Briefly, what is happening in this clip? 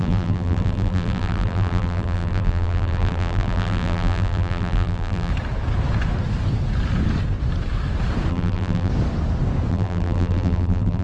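Wind rushing over the microphone of a camera carried by a moving skier, a steady heavy rumble, with the hiss and scrape of skis sliding and turning on packed groomed snow.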